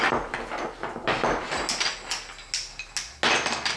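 Toy sticks and blocks knocking and clattering together as a baby bangs them, in irregular sharp knocks, the loudest a little before the end.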